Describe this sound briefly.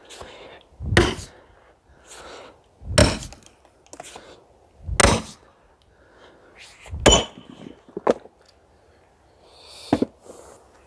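Splitting maul (Fiskars IsoCore XXL) hammering a steel twist splitting wedge into a log, metal striking metal. Three lighter taps set the wedge.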